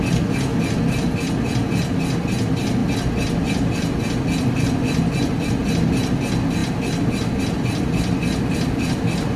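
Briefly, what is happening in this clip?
Homemade tin-can Stirling engine running steadily, with a rhythmic rubbing swish on every stroke: the steel wool in the displacer rubbing inside its cylinder.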